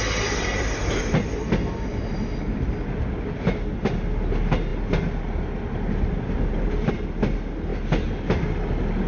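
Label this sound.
train wheels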